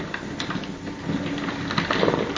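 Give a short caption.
Model railway steam locomotive and goods wagons running on the layout track: a continuous clatter of small wheel clicks over rail joints over a low steady hum.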